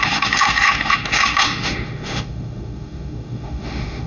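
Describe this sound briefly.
Quick runs of small clicks and rattles from a hand working the rear binding posts of a Q Acoustics 3020i bookshelf speaker.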